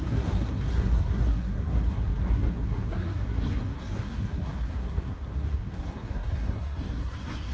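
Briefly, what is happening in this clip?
Freight train cars rolling past.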